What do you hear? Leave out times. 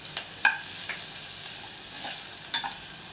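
Chopped vegetables sizzling in hot oil in a saucepan as diced carrot is tipped in and stirred, with a few sharp clicks and scrapes of a steel ladle against the pan.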